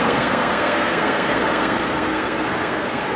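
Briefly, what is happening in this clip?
Airbus A330-300 airliner on landing approach, its two Pratt & Whitney PW4000 turbofans running.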